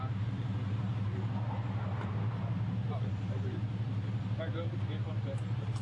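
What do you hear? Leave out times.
A vehicle engine idling steadily close by: an even low hum that holds the whole time.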